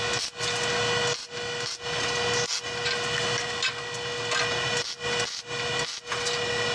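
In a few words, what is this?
MIG welder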